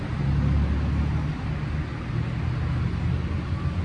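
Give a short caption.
City street traffic.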